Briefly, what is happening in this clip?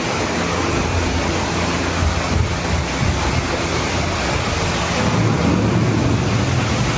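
Steady, loud rushing of falling water from the rainforest scene of Epcot's Living with the Land boat ride, with a low rumble underneath.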